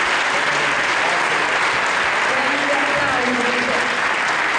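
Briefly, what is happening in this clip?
A large theatre audience applauding.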